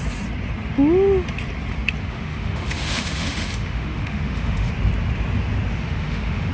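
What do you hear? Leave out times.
A person eating takoyaki outdoors, with a steady low rumble of wind on the microphone.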